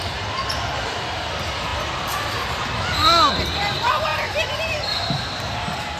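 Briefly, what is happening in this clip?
A basketball being dribbled on a hardwood court.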